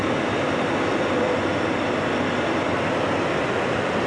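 Airliner cockpit noise on final approach: a loud, steady rush of airflow and engine noise with a faint high whine.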